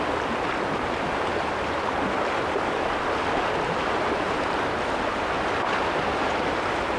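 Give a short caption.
Steady, even rushing of a running brook.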